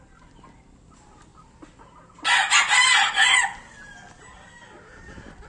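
A gamecock crowing once, loud and a little over a second long, about two seconds in.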